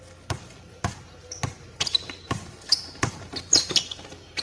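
Basketball bouncing on a hard outdoor court, a string of sharp, irregular bounces about two a second.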